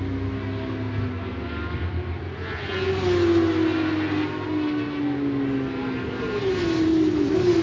Scratchers Ln, West Kingsdown, Longfield, UK - British Superbikes 2005 ... 600 ...
British Superbikes 2005 ... 600 free practice one (contd) ... one point stereo mic to minidisk ...
26 March